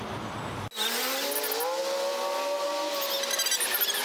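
Traffic noise cuts off abruptly about a second in. A passing vehicle's engine then accelerates, its pitch rising and then holding steady for a couple of seconds.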